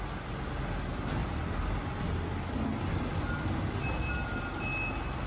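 Isuzu Elf NMR71 tow truck's diesel engine running steadily as it moves slowly into the bay. A reversing alarm starts beeping about three and a half seconds in, in short repeated beeps.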